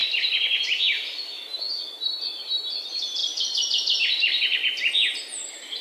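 Small birds chirping and singing: a dense run of quick, high, downward-sweeping notes, one after another, over a faint steady hiss.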